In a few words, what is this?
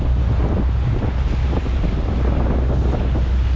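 wind noise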